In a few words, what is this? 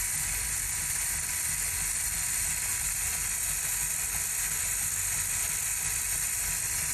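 toy motor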